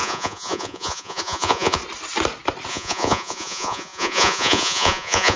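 Clear plastic CD jewel case being handled and squeezed, giving irregular clicks, taps and creaks of hard plastic. The two loudest snaps come about four and four and a half seconds in as the case is pushed shut.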